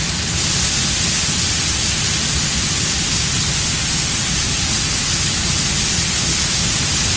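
Heavy thunderstorm rain pouring steadily, a dense even hiss with a steady low rumble beneath it.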